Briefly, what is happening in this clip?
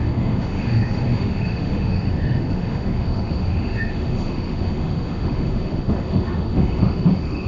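Vienna tram running along its track, heard from inside the passenger car: a steady low rumble of wheels on rails.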